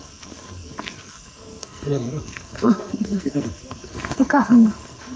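A few short bursts of a person's voice, about one and a half seconds in and again near the end, over a steady high-pitched chirring of crickets.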